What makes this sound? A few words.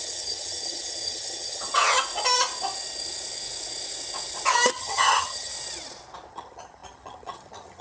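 chicken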